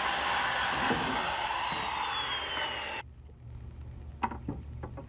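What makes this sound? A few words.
circular saw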